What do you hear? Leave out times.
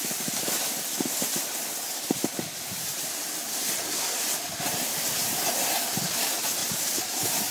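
Snowboard sliding over packed snow: a steady scraping hiss.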